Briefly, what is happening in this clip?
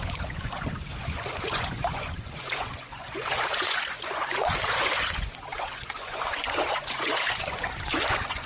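Hands splashing in shallow lake-shore water as rocks are dipped and rinsed, with trickling and dripping.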